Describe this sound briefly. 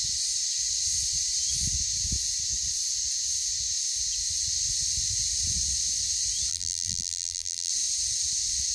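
Steady high-pitched drone of insects in the surrounding trees.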